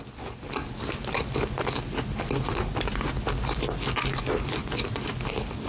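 Close-miked chewing of a mouthful of Krispy Kreme donut with the mouth closed: a steady run of small, irregular mouth clicks.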